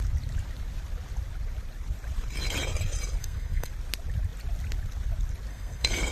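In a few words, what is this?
knife cutting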